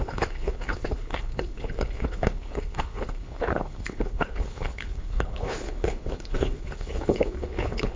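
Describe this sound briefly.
Close-miked chewing and mouth sounds of someone eating gumbo over rice, a dense run of small clicks and squishes that keeps going without a break.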